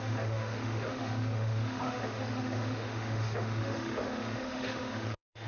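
Spatula knocking and scraping against a pan while a thick curry of soya chunks is stirred: irregular light knocks, about two a second, over a steady low hum. The sound cuts out for a moment near the end.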